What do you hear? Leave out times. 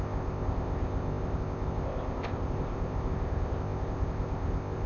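Steady cabin noise of an Airbus A320 in flight, heard from inside the cabin: a dense rush of airflow and engine drone, heaviest in the low end.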